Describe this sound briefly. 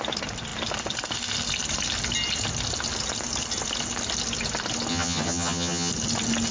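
Food sizzling in a pan on a wood stove.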